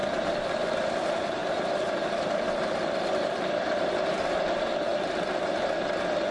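AGR-CH250 multi-purpose grass chopper running steadily while it chops vegetables. It gives a loud, even hum with one strong steady tone.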